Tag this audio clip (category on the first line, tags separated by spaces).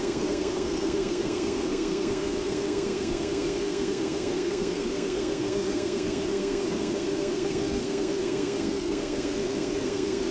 Soundscapes > Nature
artistic-intervention weather-data phenological-recording field-recording alice-holt-forest sound-installation data-to-sound natural-soundscape modified-soundscape raspberry-pi soundscape Dendrophone nature